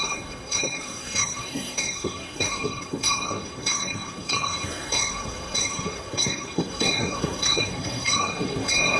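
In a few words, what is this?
locomotive bell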